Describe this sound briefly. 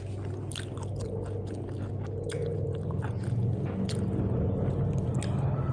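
Close-miked eating sounds: a person chewing mouthfuls of rice mixed by hand with fried small fish, with many short wet clicks and smacks and some crunching, over a steady low hum.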